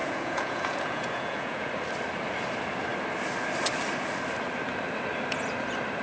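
Freight train approaching behind a diesel locomotive: a steady running noise with a few sharp clicks, the loudest about three and a half seconds in and another near the end.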